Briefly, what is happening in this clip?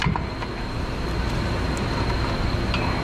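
A few sharp metallic clicks as a new rear drum-brake shoe is worked into place against the backing plate while the hold-down spring is held back with needle-nose pliers.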